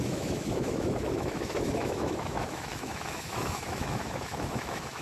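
Strong wind and heavy rain of a storm, a dense steady rush that surges in gusts, with the wind buffeting the microphone.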